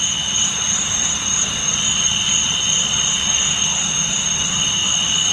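Night insects trilling in a steady, unbroken high-pitched chorus, with a faint low hum underneath.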